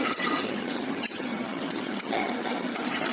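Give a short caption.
Coffee beans rattling and scraping as they are stirred with a wooden spatula in a nonstick frying pan, with many scattered sharp cracks like popcorn: first crack, the sign that the beans are roasted through.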